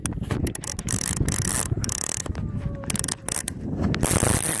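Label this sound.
fishing reel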